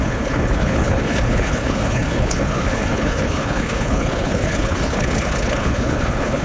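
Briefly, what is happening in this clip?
Steady rumble of a New Shuttle rubber-tyred people-mover train running slowly past on its elevated guideway, with a thin high whine that comes and goes.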